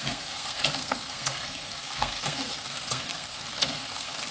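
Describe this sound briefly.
Sliced onions sizzling in a nonstick frying pan while being tossed with two wooden spoons, with light clicks and scrapes of the spoons against the pan throughout.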